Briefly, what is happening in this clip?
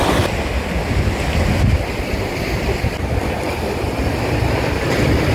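Sea surf washing and breaking against rocks, with wind rumbling on the microphone.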